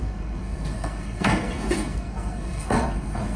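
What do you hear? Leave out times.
Clunks and knocks of objects being set down and shifted on a steel tabletop, about five sharp knocks in all.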